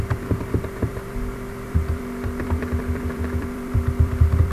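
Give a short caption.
Scattered computer keyboard keystrokes over a steady low electrical hum.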